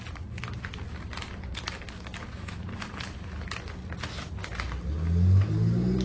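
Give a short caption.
Stiff sego gele fabric rustling and crackling in repeated short strokes as pleats are folded and pressed by hand, over a steady low rumble.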